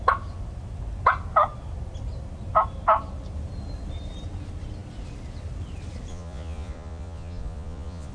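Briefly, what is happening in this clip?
Turkey yelping.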